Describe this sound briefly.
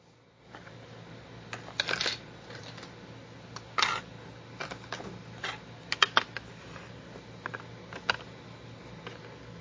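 Scattered clicks and knocks of small plastic toys and toy furniture being handled and moved about, with handling noise on the recording phone: about a dozen sharp taps spread irregularly, over a low steady hum.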